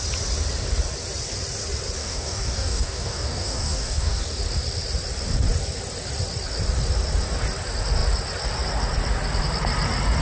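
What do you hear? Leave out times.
Insects chirring steadily in a rice paddy, one high constant note and a pulsing trill just below it, over wind rumbling on the microphone.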